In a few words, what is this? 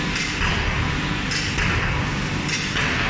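forging hammer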